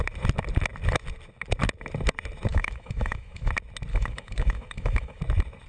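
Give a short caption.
GoPro HERO2 in a chest mount worn on a running dog's back, rattling and knocking in quick uneven clatters with every stride over low thuds; the mount's screw is loose.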